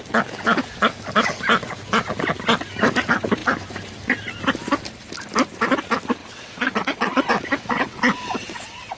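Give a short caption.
A flock of domestic ducks feeding together from a rubber pan of grain, their bills dabbling and clacking in the feed in a rapid, irregular run of clicks.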